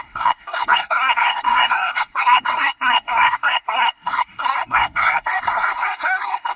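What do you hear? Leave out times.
A large flock of geese calling as it flies over: a dense chorus of many overlapping honks.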